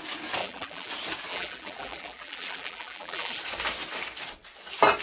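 Brown kraft paper and paper bags crinkling and rustling as they are handled and torn open, in a steady run of crackles, with one loud sharp thump near the end.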